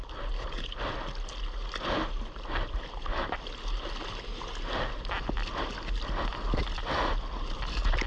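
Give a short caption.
Seawater rushing and splashing around a surfboard carrying an action camera close to the surface, with many irregular splashes over a steady wash and a low rumble.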